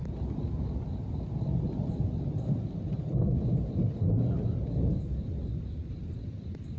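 Thunder rumbling steadily, swelling into two louder rolls about three and four seconds in.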